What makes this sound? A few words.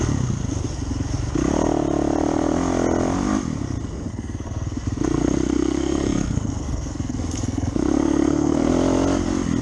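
dirt bike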